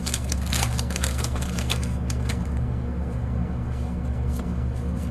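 Pokémon trading cards being slid out of a foil booster wrapper and flipped through by hand: a quick run of small clicks and rustles over the first two seconds, then a few more near the end. A steady low hum sits underneath.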